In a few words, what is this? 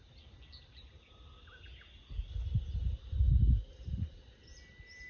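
birds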